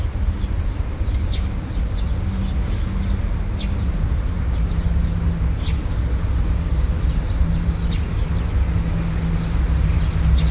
慶興廟, Wujie Township - In the temple plaza
In the temple plaza, Hot weather, Traffic Sound, Birdsong, Small village